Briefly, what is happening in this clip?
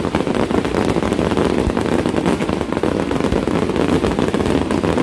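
Fireworks display.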